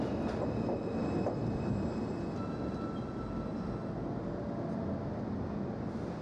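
New York subway trains on the curved elevated steel structure, with a steady rumble of wheels on rail. Thin high wheel squeals come and go, and a few sharp rail clacks fall about a half and one and a half seconds in. The rumble eases slightly toward the end.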